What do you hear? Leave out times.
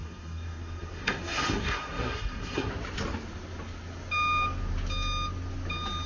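Heavy diesel engine of a Hyundai 290LC-9 crawler excavator running steadily as it loads demolition rubble into a dump truck.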